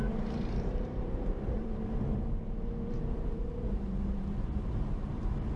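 Jaguar F-Type R's supercharged 5-litre V8 running at a steady cruise under a dense low road rumble, heard inside the cabin; the engine note drops a little about four seconds in.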